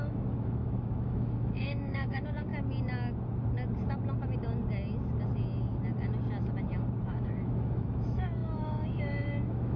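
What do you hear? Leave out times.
Steady road and engine noise inside a moving car's cabin, a low even drone that runs under a woman talking.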